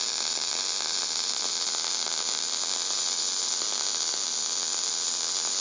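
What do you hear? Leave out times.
MIG/MAG short-arc welding on 0.8 mm steel sheet with 0.6 mm SG2 wire under an 82/18 argon–CO2 mix: the arc gives a steady hiss, mostly high-pitched.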